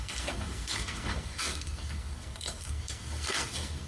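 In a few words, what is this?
footsteps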